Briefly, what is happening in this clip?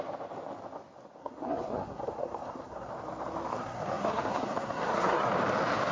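Daewoo Lanos driving up a gravel road.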